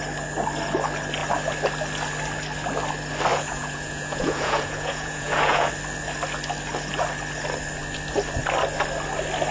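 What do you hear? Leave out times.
African bush elephants drinking at a waterhole.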